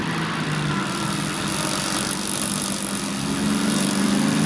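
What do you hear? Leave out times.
BMW E46 325ti Compact's 2.5-litre straight-six heard from inside the cabin while it is driven hard. The engine note climbs and drops back several times as it revs through the gears and lifts for corners, over a steady hiss of road noise.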